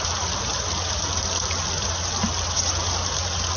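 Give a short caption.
Thin stream of water trickling steadily down a wet mossy rock into a shallow pool, with a few faint ticks.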